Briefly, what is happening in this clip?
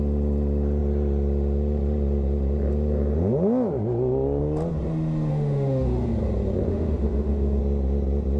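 Kawasaki ZX-6R sportbike's inline-four engine running at a steady speed under the rider.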